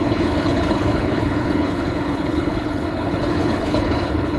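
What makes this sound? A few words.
diesel locomotive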